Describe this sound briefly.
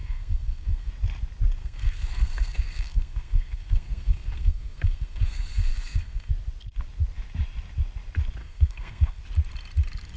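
Spinning reel being cranked against a hooked fish, over a rapid rhythm of low thumps from handling the rod and reel. Several short stretches of the drag buzzing as the fish pulls line.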